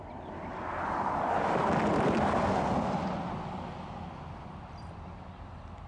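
A car driving past on the road, its tyre and engine noise rising, loudest about one and a half seconds in, then fading away.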